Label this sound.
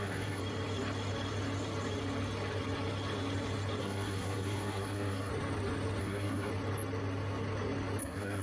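machine tool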